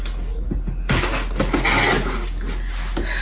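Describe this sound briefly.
Scissors and hands working at a taped cardboard box.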